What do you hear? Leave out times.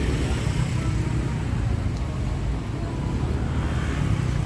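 Road traffic passing, the vehicle noise swelling and fading several times over a steady low rumble.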